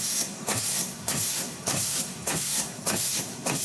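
CNC piston ring and wave spring machine forming flat-wire retaining rings, running in an even repeating cycle: a click and a burst of hiss a little under twice a second, in keeping with its rated 100 rings a minute.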